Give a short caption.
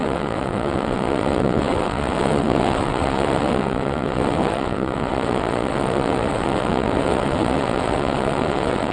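Steady rushing of airflow on the microphone of a model paraglider in flight.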